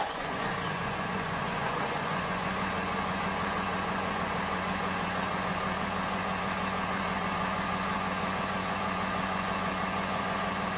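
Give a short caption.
A vehicle engine idling steadily, a truck-like engine hum that cuts in abruptly after a moment of silence.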